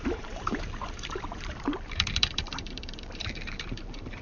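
Hooked crucian carp being reeled in on a float rod, splashing at the surface, with a quick run of sharp splashes and clicks about two seconds in.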